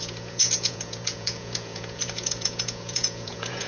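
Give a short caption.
Scattered light clicks and taps of small screws and kit parts being handled as screws are fitted by hand into a radio-control car's front brace.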